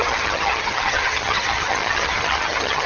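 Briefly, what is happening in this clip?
Running water of a stream, steady and even.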